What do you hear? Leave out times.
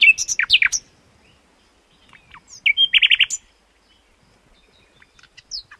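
Nightingale singing.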